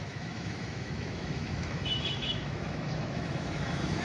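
Steady rumble of road traffic, with a brief high beep about two seconds in.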